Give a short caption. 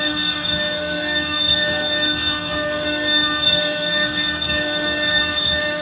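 Okuma Blade T400 mill-turn spindle driving a six-flute ceramic end mill at 18,000 rpm, dry-milling Inconel 718: a steady whine of spindle and cut that holds unbroken, without pauses.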